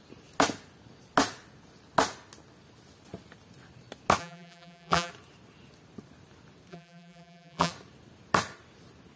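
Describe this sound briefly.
Wooden stakes being pounded into the ground with a wooden club.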